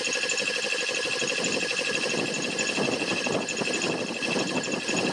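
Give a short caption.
Old belt-driven piston air compressor running steadily with a fast, even pulsing beat, charging its tank as the pressure climbs toward about 120 psi.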